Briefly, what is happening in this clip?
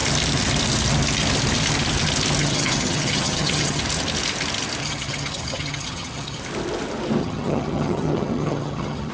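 Heavy rain pouring down on a street, a steady dense hiss.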